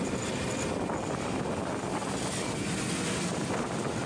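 Trieste–Opicina tram running along street track: a steady rumble of wheels on the rails, with air rushing past the microphone.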